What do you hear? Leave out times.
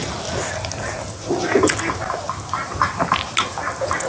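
Close-miked eating by hand: wet chewing and mouth smacks.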